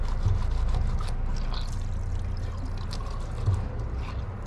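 Tap water running into a sink basin while hands rub and wash a pair of cycling gloves under the stream, with many small splashes and drips.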